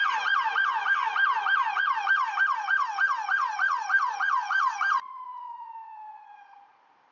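Police car siren in a fast yelp, about three sweeps a second. About five seconds in it cuts off, leaving a single tone that slides slowly down in pitch and fades out, with faint traffic noise after.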